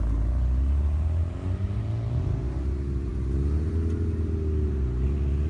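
Mazda rotary-engined sports cars running at low speed. A deep, steady engine rumble carries one engine note that rises in pitch through the middle and then falls back.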